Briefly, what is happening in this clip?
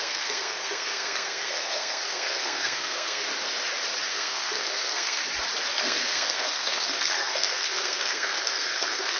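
A small cascade of water running steadily underground: a continuous, even rushing hiss.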